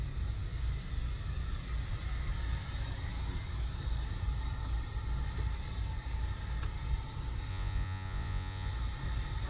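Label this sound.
heat gun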